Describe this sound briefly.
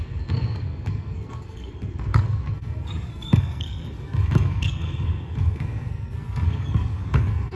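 Basketball bouncing on a hardwood gym floor, a string of sharp thuds at irregular spacing that ring in the big hall, with a few short high sneaker squeaks over a steady low hum of the gym.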